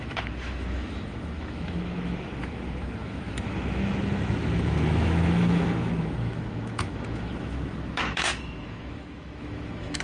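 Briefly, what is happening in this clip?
Light clicks and metallic clinks as laptop internals (the heat-pipe heatsink and its bracket) are handled.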